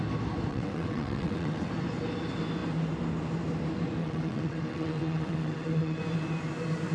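Double-stack intermodal freight train's well cars rolling past, a steady noise of steel wheels on rail with a low steady hum underneath.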